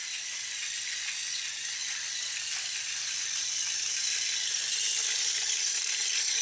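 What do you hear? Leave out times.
Plastic toy trains and track pieces clattering and rattling as they are handled and rummaged through.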